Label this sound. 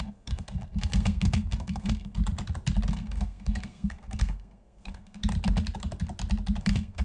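computer keyboard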